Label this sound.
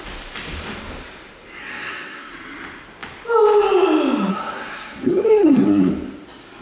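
human groan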